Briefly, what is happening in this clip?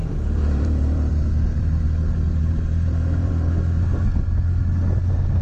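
Motorcycle engine running while riding, its pitch rising and falling with changes in speed, over a steady rushing noise.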